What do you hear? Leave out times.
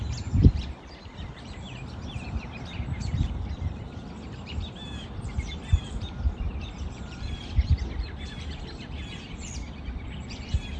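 Small birds chirping and calling in short high notes throughout, over a low outdoor background.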